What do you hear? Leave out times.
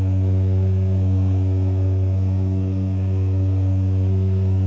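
A seaplane's propeller engine drones steadily in flight, heard loud from inside the cabin. It is a deep hum with a slow, uneven throb.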